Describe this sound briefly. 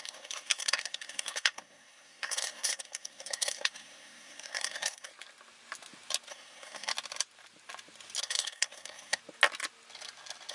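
Small metal hand tools clicking, tapping and scraping on a metal chassis and brass connector, as a small open-end wrench works the nut of a coaxial connector. Light clicks come in quick irregular runs, with a few sharper knocks.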